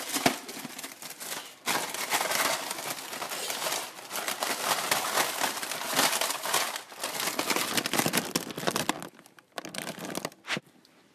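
Plastic cookie packet crinkling and rustling as a hand puppet rummages inside it. The crinkling is dense and continuous, breaks off about eight and a half seconds in, and comes back in one short burst.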